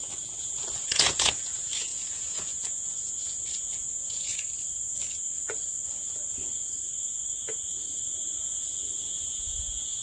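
Steady, high-pitched chorus of insects shrilling at several pitches at once, with a quick cluster of sharp clicks a little under one and a half seconds in.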